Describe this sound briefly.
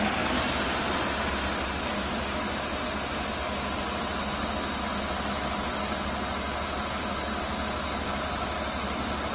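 Ninja countertop blender motor running, grinding soaked chana dal (split chickpeas).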